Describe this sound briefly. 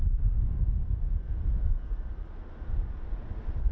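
Wind buffeting the microphone: a loud low rumble that swells and drops in gusts.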